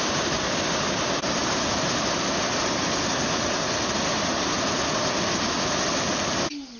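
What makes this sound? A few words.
weir water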